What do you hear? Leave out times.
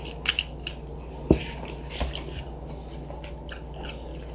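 A person biting into and chewing a taco close to the microphone: soft chewing broken by a series of short, sharp crunches and clicks.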